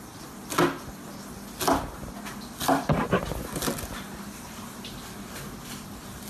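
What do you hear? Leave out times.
Chef's knife chopping through napa cabbage onto a plastic cutting board.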